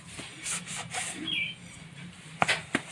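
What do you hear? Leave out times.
Cardboard OPPO A53 phone box being turned and handled in gloved hands: irregular taps, knocks and rubs of the box, with a few short high chirps in the background.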